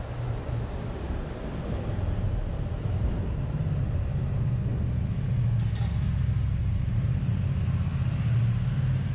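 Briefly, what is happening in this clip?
Car driving on a road: steady engine and tyre noise.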